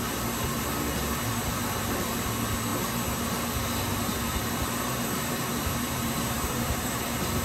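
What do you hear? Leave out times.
Electric stand mixer running steadily at high speed, its flat beater paddle mashing boiled potatoes in a steel bowl: an even motor whir with a low hum.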